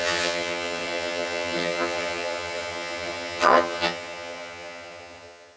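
A few light knocks from broccoli and a knife being handled on a cutting board and a plastic dehydrator tray; the sharpest knock comes a little past halfway, with a smaller one just after. They sit over a faint steady room hum, and the sound fades out near the end.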